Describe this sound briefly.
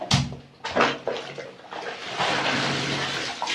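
Bare feet treading clothes in a plastic basin of soapy water, sloshing and splashing.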